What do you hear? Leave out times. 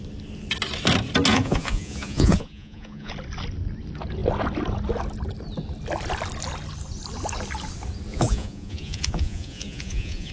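Calm outdoor ambience from a kayak on a lake, with a steady low hum and faint bird chirps.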